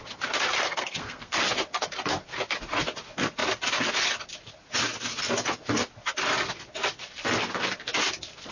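Small makeup items and plastic containers being handled and set down while a vanity drawer is sorted, in irregular bursts of rustling and clicking with short pauses between.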